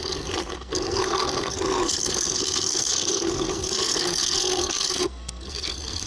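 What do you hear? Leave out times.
Wood lathe spinning a maple burl blank cast in coloured epoxy, with a turning tool cutting through the epoxy skin into the wood.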